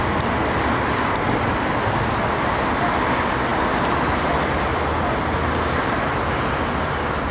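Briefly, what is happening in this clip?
Steady rushing noise with an unsteady low rumble.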